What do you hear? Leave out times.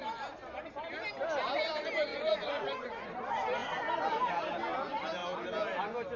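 Crowd of men arguing in a large hall, many voices talking loudly over one another.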